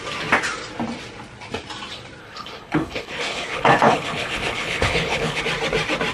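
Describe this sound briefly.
Wire whisk beating a custard mixture of egg yolks, condensed milk and evaporated milk in a metal bowl, the wires scraping steadily against the bowl with a few brief pauses.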